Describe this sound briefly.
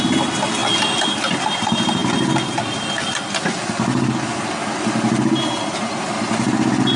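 Metal spatula clattering and scraping on a large flat griddle (tawa) as it chops and stirs a bread-omelette mixture, with a steady sizzle of frying and many sharp clicks from the spatula. A low engine rumble runs underneath.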